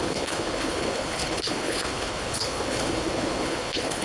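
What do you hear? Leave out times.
Fingernails picking and peeling the release paper off small foam adhesive dimensionals on a cardstock circle: faint scattered clicks and ticks.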